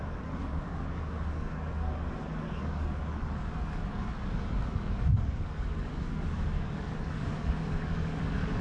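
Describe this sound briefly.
A passing motorboat's engine drones steadily and grows louder over the stretch.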